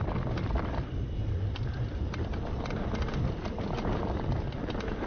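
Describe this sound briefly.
Mountain bike descending a dirt singletrack: wind rushing over the camera microphone and tyres rolling on dirt, with the bike rattling and clicking over bumps.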